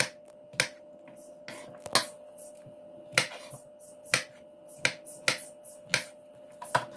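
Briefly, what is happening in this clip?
Kitchen knife chopping white button mushrooms into cubes on a wooden cutting board.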